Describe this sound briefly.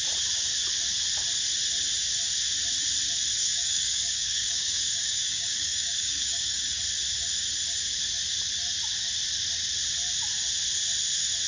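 Chorus of insects making a steady, unbroken, high-pitched drone.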